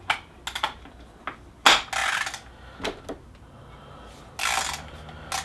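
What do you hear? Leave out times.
An oil filter cap wrench and ratchet working a spin-on oil filter off a Suzuki Bandit 1200 engine: scattered metal clicks and knocks.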